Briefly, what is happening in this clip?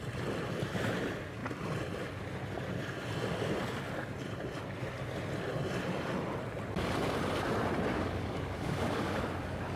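Small waves washing ashore in irregular surges, with the engine of the training ship JS Kashima running as a faint steady low hum beneath them.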